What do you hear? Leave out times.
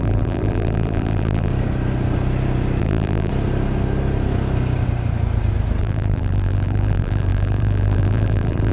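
ATV engine running under way on a rough dirt trail.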